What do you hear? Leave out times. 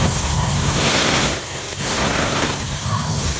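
A miniature steam locomotive's open cylinder drain cocks blowing off steam in a steady hiss.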